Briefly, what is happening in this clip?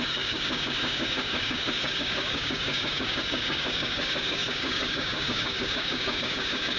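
Steam ploughing engine working hard, winding the balance plough in on its cable: fast, even exhaust beats under a loud, steady steam hiss.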